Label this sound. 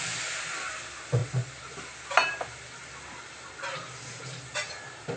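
frying pan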